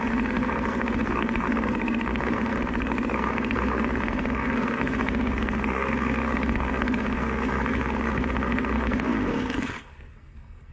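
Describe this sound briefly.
Hangkai 3.5 hp two-stroke outboard motor running steadily.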